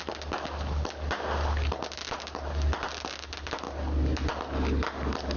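Consumer fireworks item "Counter Attack" firing: a rapid, irregular string of bangs and pops from shots bursting in the air, several a second, over a steady low rumble.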